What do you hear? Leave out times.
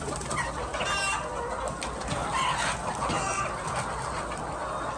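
A large flock of white laying hens clucking and chattering together, with louder individual squawks here and there.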